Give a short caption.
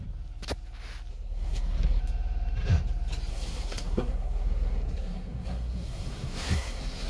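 Honda Acty mini truck's small three-cylinder engine running while still warming up, heard from inside the cab as the truck is moved off slowly.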